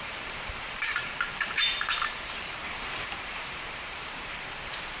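A few light clinks of a small glass cup against a glass mixing bowl, bunched together about half a second in, as seasonings are tipped into the bowl; otherwise only quiet room tone.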